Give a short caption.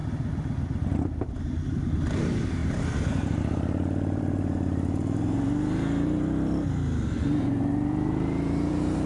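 Motorcycle engine pulling away and shifting up through the gears: the pitch climbs.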